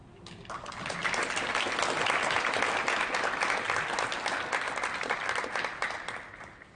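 Audience applauding, building about half a second in and dying away near the end.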